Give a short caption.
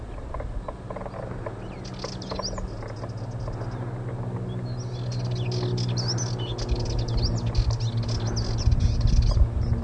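Sardinian warbler singing quick, high warbling phrases in bursts.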